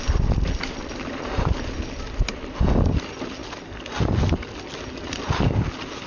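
Mountain bike rolling down a rough, overgrown dry-grass singletrack, with a low thump about every second and a half over the steady noise of tyres and brush.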